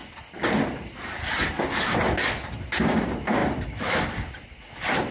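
Irregular knocks and bangs, about eight of them, as corrugated zinc roofing sheets are fitted onto the wooden rafters of a veranda roof.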